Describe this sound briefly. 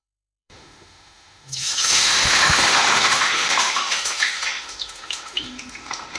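Raw blanched potato fries going into hot oil in an iron kadhai.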